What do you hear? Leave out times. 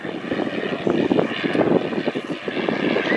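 Engine of a 1918 Thomas Morse S4-B biplane running as the plane flies overhead: a rough, rapid pulsing drone.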